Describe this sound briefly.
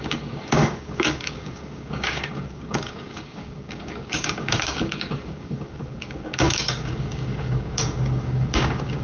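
Plastic keycaps of a TRS-80 Model 100 keyboard being pried off with a wire keycap puller and dropped onto a pile: scattered sharp clicks, some single and some in quick clusters.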